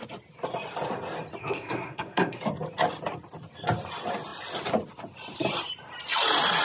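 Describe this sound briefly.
Masking tape being peeled off a plywood panel, a crackly ripping that comes in irregular spurts.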